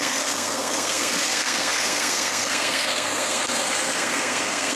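Vegetables and wild garlic sizzling gently in butter and oil in a non-stick frying pan as the garlic wilts down, with a spatula stirring and now and then lightly ticking against the pan.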